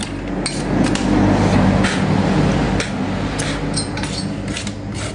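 Clicks and knocks from a CRT TV main board and its cables being handled. Underneath is a low droning hum with a rushing noise that swells in the middle and eases off toward the end.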